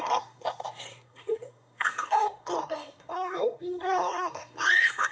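A baby laughing hysterically in short, repeated bursts, with a high rising squeal about five seconds in.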